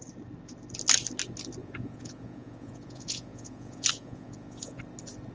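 Dry, hard shell of a dehydrated giant water bug (Lethocerus indicus) crunching and cracking in irregular sharp snaps as it is picked apart by hand. The loudest crack comes about a second in.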